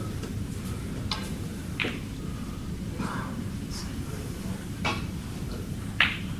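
A few sharp clicks of snooker balls knocking together, the loudest about two-thirds of the way through, over a low steady hum of the hall.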